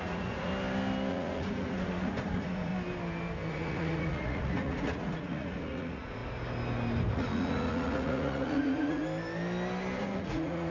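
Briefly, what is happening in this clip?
Porsche 997 GT3 Cup's flat-six engine at racing speed, heard inside the cockpit.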